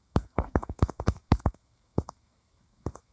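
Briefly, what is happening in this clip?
Typing on a smartphone's on-screen keyboard.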